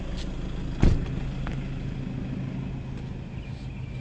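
Toyota Hiace ambulance's diesel engine idling with a steady low hum, and a single loud thump about a second in.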